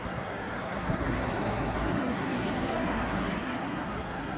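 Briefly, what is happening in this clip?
E57 electromechanical siren winding down after a test run, an airy rushing sound slowly fading, with wind noise on the microphone.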